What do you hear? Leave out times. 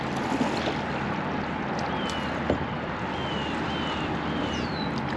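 Geese honking in a run of short, evenly repeated calls, over a steady wash of water and wind around a kayak.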